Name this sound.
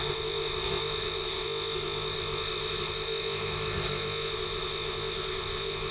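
RC helicopter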